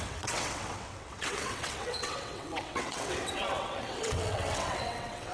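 Badminton rally: rackets strike the shuttlecock several times with sharp cracks, and shoes squeak on the wooden court floor, with voices in the background.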